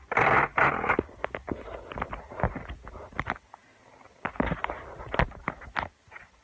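Handling noise from a phone being moved and set in place: rubbing, scuffs and sharp clicks against the microphone in irregular bursts, going nearly quiet for about a second near the end.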